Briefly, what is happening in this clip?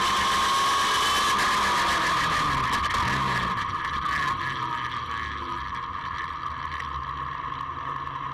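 Motorcycle engine and wind noise heard from a camera mounted on the bike: loud while it rolls along and slows with falling pitch.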